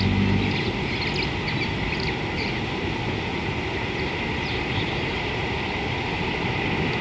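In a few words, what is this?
engine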